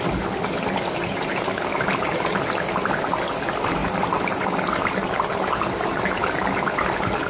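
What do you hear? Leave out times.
Thin fish curry boiling in a kadai.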